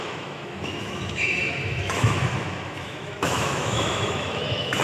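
Badminton racket strikes on a shuttlecock, three sharp cracks about a second and a half apart, echoing in a large indoor hall, with players' voices in the background.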